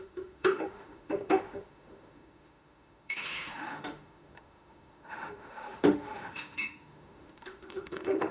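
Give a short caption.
Scattered light clicks and knocks as the work and cutter are handled.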